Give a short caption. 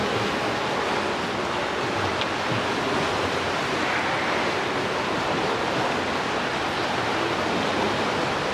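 Steady rushing ambience of an indoor swimming pool hall: water washing in the pool and its overflow gutters, echoing in the hall.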